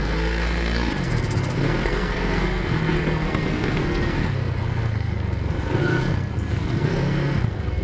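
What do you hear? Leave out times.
Quad bike engine revving up and falling back again and again while riding over sand dunes, heard from on board, with some clattering.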